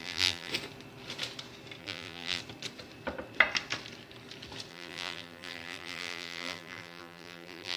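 Aluminium cake pan and embossed metal cake board handled while the pan is turned over to unmould a cake: scattered light knocks and scrapes of metal with plastic crinkling, the sharpest knock about three and a half seconds in.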